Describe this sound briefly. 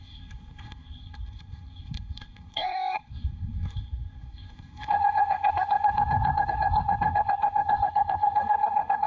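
Handheld cable locator receiver beeping: a short rising chirp.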